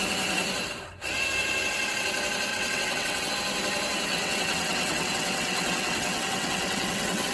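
Cordless drill running a 5/16-inch bit through an outrigger cross tube, a steady whine under load that stops for a moment about a second in, then starts again and runs on.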